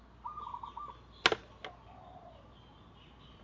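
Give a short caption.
Birds chirping in the background, with sharp clicks and light rattles of plastic electrical connectors and wiring clips on a scooter being pried and unclipped by hand and with a flathead screwdriver.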